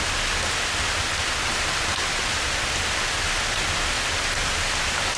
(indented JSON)
{
  "title": "Berlin Bürknerstr., backyard window - rain in backyard",
  "date": "2019-08-18 18:18:00",
  "description": "rain drops on leaves and trash bins. a memory soon? The dense vegetation in this yard will dissapear soon, replaced by terrakotta tiles. Trash cans will remain.\n(Sony PCM D50, Primo EM172)",
  "latitude": "52.49",
  "longitude": "13.42",
  "altitude": "45",
  "timezone": "Europe/Berlin"
}